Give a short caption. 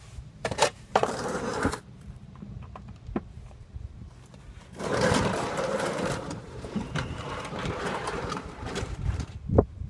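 A paper towel rubbing and wiping gear oil off the rear differential housing, with scraping and handling noises.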